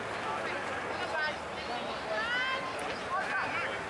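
Distant shouting from players and spectators at a field game: several separate shouts a second or so apart over a steady outdoor murmur.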